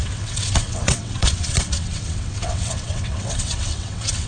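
Handling noise as a gloved hand packs coriander into a cut bamboo tube: four sharp clicks and taps about half a second in, spread over roughly a second, over a steady low rumble.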